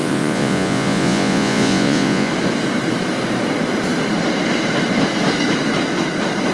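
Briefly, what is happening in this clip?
MBTA commuter rail passenger coaches passing on the track.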